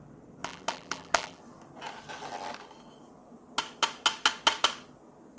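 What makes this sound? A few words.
finger tapping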